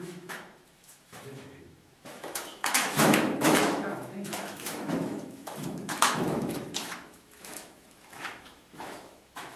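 Indistinct low voices mixed with several knocks and thumps, loudest around the middle.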